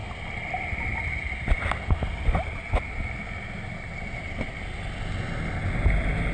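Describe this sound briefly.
Water sloshing and gurgling around a camera held in the water, muffled as if through a waterproof housing.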